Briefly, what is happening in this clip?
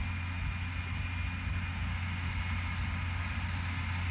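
Farm tractor engine running steadily while it pulls a rotary hay tedder across the field.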